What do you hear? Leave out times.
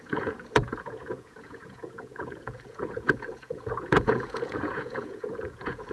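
Kayak paddling: paddle blades dipping and splashing.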